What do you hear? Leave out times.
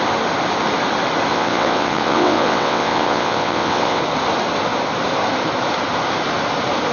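Ocean surf breaking and washing in a steady rush.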